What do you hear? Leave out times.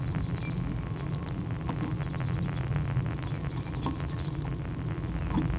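A tit scratching and rustling in the moss nest material of a wooden nest box.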